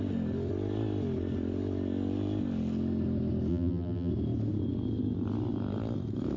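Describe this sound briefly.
Pit bike engine heard from on board, rising and falling in pitch with the throttle as it rides.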